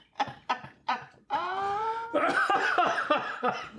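A small group laughing hard: quick breathy, cough-like bursts of laughter, then a rising cry about one and a half seconds in and a louder, denser stretch of laughter after it.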